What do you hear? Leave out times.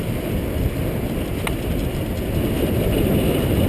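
Steady low wind rumble buffeting the microphone of a bicycle-mounted camera, mixed with the bicycle's tyre noise on the asphalt path.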